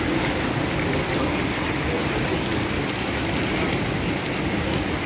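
Steady rain falling on a wet street and a puddled car park, an even hiss with faint scattered ticks of drops.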